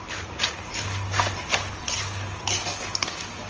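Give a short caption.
A spoon stirring a wet mix of small raw fish, herbs and bean sprouts in a stainless steel bowl.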